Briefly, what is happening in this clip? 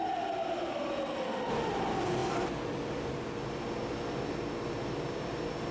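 Toei 10-300 series subway train braking to a stop.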